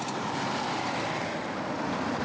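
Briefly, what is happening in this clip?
Steady road traffic noise from congested traffic: cars, vans and a minibus engine running as they creep along.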